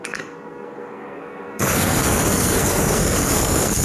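Two small clicks as the weight whistle is set on the vent of a Prestige Popular aluminium pressure cooker. About two seconds in, the cooker whistles: a sudden, loud, steady rush of steam escaping under the lifted weight, the sign that it has come up to pressure.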